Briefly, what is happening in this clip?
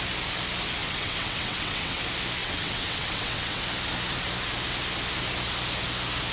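New Holland combine running steadily while its unloading auger pours a stream of soybeans into a gravity wagon: a continuous hiss of falling grain over the low hum of the combine's engine.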